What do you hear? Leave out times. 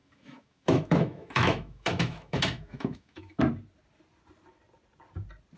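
Quick-release bar clamps being taken off a glued chair.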